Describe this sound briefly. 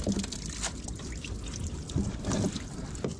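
A fishing net heavy with Indian mackerel is hauled aboard and handled in the boat, giving scattered knocks, slaps and rustles of net and fish.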